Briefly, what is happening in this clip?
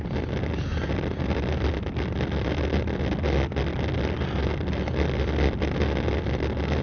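Steady wind and road noise from a vehicle climbing a winding mountain road at about 35 km/h.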